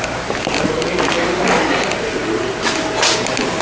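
A few light clicks and knocks over quiet room noise, one sharp click about a second in and a quick cluster near the end.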